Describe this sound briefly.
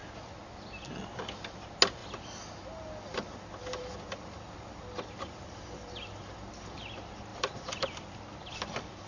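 Irregular clicks, taps and light knocks of hands and tools on plastic and metal parts down in a car's engine bay, around the cooling fan assembly, which is being felt over for its fasteners.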